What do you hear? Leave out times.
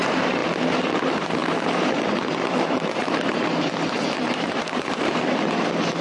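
Fireworks display crackling and popping: a dense, continuous stream of small sharp cracks from fountain fireworks and crackling sparkle bursts.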